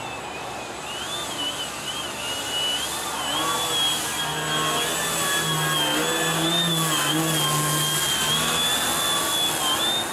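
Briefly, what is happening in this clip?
Radio-controlled Extra 260 aerobatic model plane flying overhead, its motor and propeller whining steadily with a wavering pitch.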